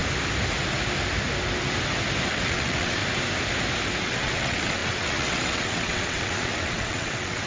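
Car ferry's propeller wash churning in the slip as the boat pulls away from the dock: a steady, loud rush of water with a low rumble beneath it.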